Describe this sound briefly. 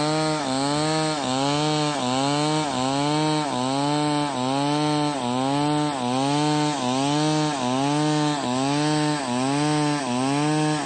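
Two-stroke chainsaw ripping lengthwise along the grain of a large squared log.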